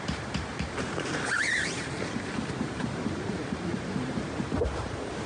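Camping gear being handled during setup: scattered light clicks and knocks, a short loud rustle about one and a half seconds in, and two dull thumps near the end.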